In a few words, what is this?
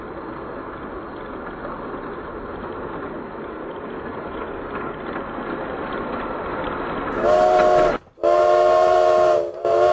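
steam whistle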